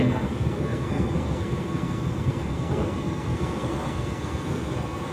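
Suburban EMU local train running slowly alongside a station platform, heard from its open doorway: a steady rumble with a faint steady whine, easing gradually as the train slows.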